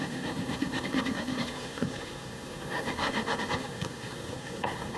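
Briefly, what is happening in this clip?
Fineliner pen drawing on paper: two runs of quick scratchy strokes.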